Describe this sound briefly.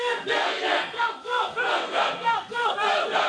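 A huddled group of men chanting together.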